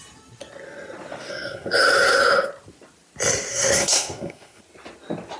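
Two short, loud non-speech noises, likely from one of the children: a squeaky, pitched, wheezy sound lasting about half a second, a little over one and a half seconds in, then a breathy, hissy burst about a second later.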